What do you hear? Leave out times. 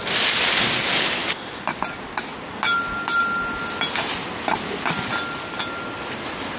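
A long wooden pole knocking and clacking against tree branches, with swells of leaf rustling.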